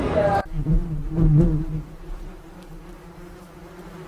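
Bees buzzing: a low, wavering hum that is strongest for about the first second and a half, then drops to a faint drone.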